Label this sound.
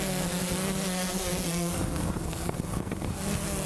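drone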